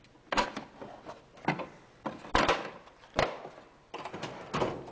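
Sharp clacks and knocks from the metal drawers of a rolling tool chest being shut and pulled open, with tools shifting inside. The knocks come about one a second and closer together near the end.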